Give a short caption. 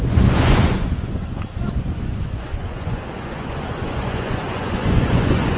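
Wind buffeting the microphone in gusts.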